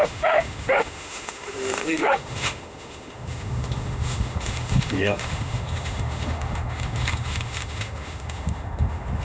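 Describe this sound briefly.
Beagle hounds baying on a scent trail.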